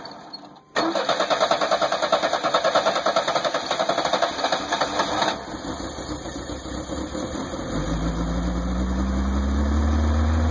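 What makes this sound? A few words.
car engine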